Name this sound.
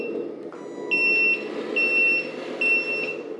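reversing beeper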